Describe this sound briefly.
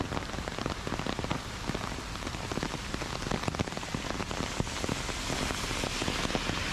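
Heavy rain falling steadily: a dense hiss with many close drop hits, growing brighter a couple of times.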